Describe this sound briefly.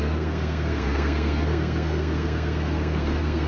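Skogsjan forestry harvester's diesel engine running steadily with a deep hum.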